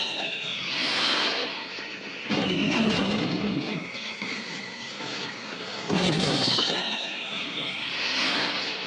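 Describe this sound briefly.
Fireworks going off: steady crackling and fizzing.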